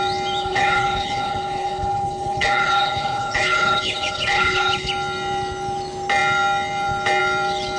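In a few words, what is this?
bells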